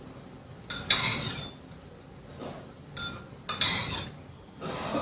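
Spoon clinking against a bowl while eating soup: sharp ringing clinks about a second in, then another cluster around three to four seconds in.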